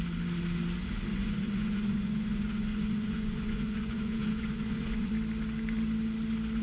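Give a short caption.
Motorboat engine idling.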